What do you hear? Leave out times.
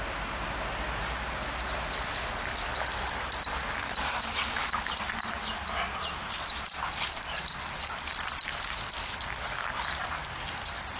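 A Dalmatian and a brown dog play-fighting on a gravel path: paws scuffling and scraping on the grit.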